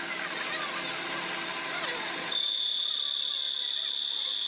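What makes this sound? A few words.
metal lathe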